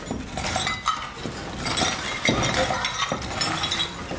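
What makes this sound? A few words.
clinking objects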